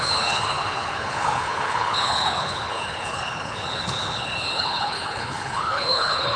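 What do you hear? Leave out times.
Gymnasium ambience during a volleyball match: spectators and players chattering in a large echoing hall, with short high sneaker squeaks on the hardwood court and a volleyball being bounced.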